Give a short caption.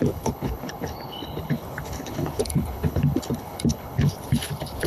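Domestic pigeons pecking wheat grain off a board: many quick, irregular clicking taps of beaks on grain and wood.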